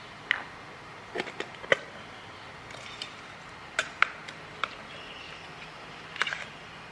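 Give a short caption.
Scattered short clicks and light knocks of a plastic baby bottle, its teat cap, a scoop and a milk-powder tin being handled on a wooden table.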